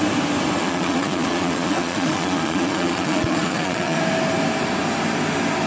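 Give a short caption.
Vacuum cleaner running steadily, its bare metal wand sucking at chunks of raw meat, one of which plugs the wand's open end.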